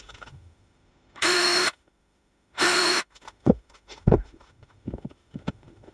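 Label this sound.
drill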